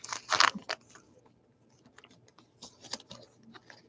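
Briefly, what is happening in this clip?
Trading card pack wrapper being torn open and crinkled by hand.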